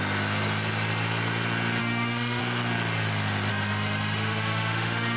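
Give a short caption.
Honda PCX scooter's single-cylinder four-stroke engine held at raised revs while a carbon-cleaning fluid is fed into its open air intake.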